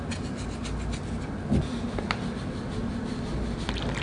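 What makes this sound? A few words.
sugar cubes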